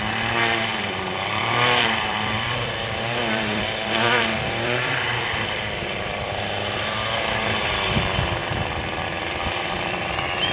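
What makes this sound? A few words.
string trimmer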